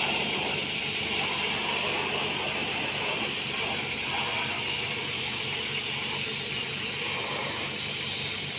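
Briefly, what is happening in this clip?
Pressure-washer jet hissing steadily as it sprays down a small tractor, over a steady low machine hum.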